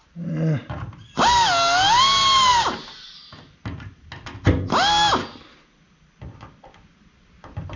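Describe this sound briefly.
Pneumatic drill with a small number 41 bit drilling out the shop heads of 1/8-inch aircraft rivets in a series of short trigger bursts. Its whine rises as it spins up and dips as the bit bites.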